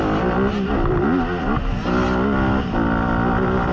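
Honda CRF250 motocross bike's four-stroke single-cylinder engine revving up and down under load, with the throttle shut briefly twice, as in gear changes or braking for a corner.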